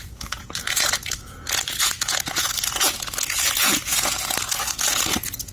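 Foil wrapper of a hockey card pack being torn open and crinkled by hand: a dense run of crackling rustles that dies down about five seconds in.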